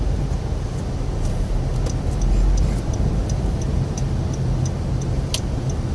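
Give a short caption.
Low road and engine rumble inside a Honda Civic's cabin while driving slowly.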